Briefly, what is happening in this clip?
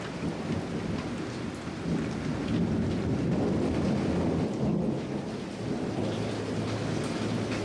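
Thunderstorm: rain falling steadily while thunder rumbles again and again.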